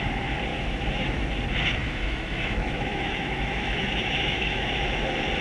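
Steady rush of airflow over the camera microphone of a paraglider in flight, with a faint steady tone underneath.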